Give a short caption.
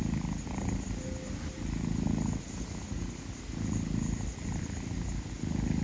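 Cat purring softly and steadily.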